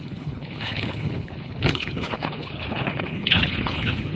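Wind buffeting the microphone over the sea, with water lapping and slapping irregularly against the hull of a small wooden outrigger boat.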